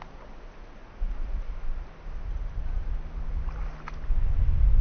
Soundscapes > Nature
Bear slurping from mud puddle
Yup, a Coastal Brown Bear slurping up a drink from a mud puddle at Silver Salmon Creek, Alaska
Bear, Animal, Eating